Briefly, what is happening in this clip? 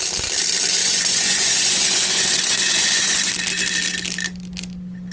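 Gumballs poured from a glass jar into a tall glass vase, clattering against the glass.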